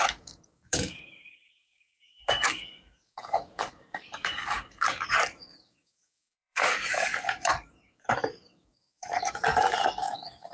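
A snap-off utility knife slitting plastic shrink wrap, then a cardboard box being opened and handled. There are two sharp clicks near the start, then scattered crinkling and rustling in short bursts.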